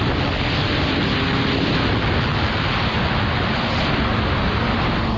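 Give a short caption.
Motorcycle engine running at road speed, its pitch rising and falling again and again as the throttle opens and closes, over a steady rush of wind and road noise.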